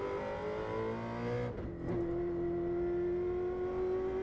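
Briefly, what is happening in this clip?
Holden Torana touring car's V8 engine at racing speed, heard from inside the car.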